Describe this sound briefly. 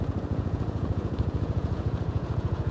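A small engine running steadily with a constant low drone that does not change.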